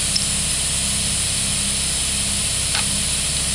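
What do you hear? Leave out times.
Steady hiss with an even low rumble under it, and a few faint metallic clicks as a spanner works inside the engine's crankcase.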